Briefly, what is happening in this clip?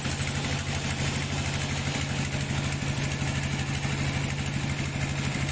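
Vertical band sawmill running, its blade cutting lengthwise through a large log: a steady low motor hum under a continuous hissing saw noise.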